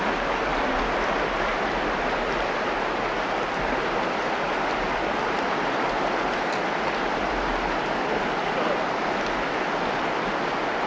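Mountain stream rushing over a rocky riffle: a steady, even hiss of flowing water.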